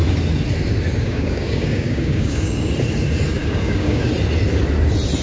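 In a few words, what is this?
freight train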